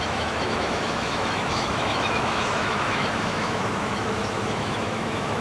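A low, steady engine hum in the distance that slowly grows a little louder, with faint bird chirps.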